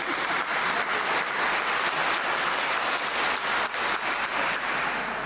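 Audience applauding: a steady clatter of many hands clapping that eases slightly near the end.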